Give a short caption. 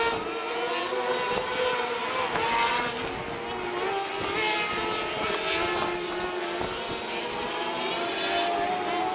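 Several small race-car engines running laps together on a dirt oval. Their overlapping pitches rise and fall as the cars accelerate down the straights and back off for the turns.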